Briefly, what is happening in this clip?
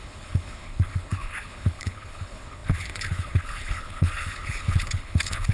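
Skis sliding over snow.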